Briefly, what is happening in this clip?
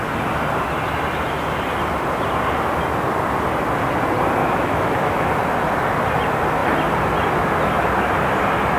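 Airbus A320-200 airliner on final approach: a steady jet-engine rumble that slowly grows louder as the plane draws nearer.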